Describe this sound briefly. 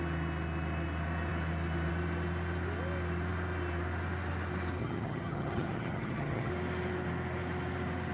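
Tractor engine with a cut-down exhaust running steadily and loudly at an even speed.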